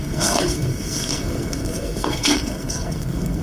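Scissors snipping through folded paper, a few short quiet cuts around half a second in and again near two and a half seconds in.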